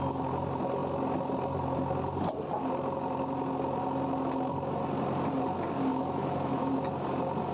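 JCB 3DX backhoe loader's diesel engine running steadily while the backhoe arm works, with one brief knock about two and a half seconds in.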